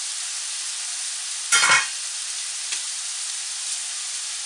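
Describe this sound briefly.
Minced beef sizzling steadily in a frying pan.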